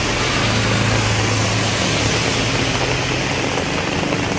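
Heavy rain pouring as a dense, steady hiss, with the low hum of a motor vehicle's engine passing through it, strongest in the first half; a second engine note comes in near the end.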